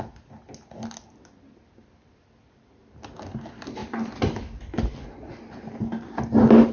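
Plastic film wrap on a perfume box crinkling and rustling as the box is turned over in the hand, with irregular light clicks. It starts about two and a half seconds in, and there is a louder bump near the end.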